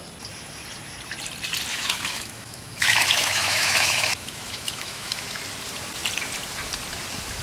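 Water trickling and splashing as small freshly caught fish are washed by hand, with a louder pour of water lasting about a second near the middle.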